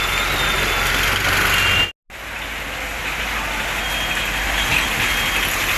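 Steady street noise from road traffic, which drops out completely for a moment about two seconds in.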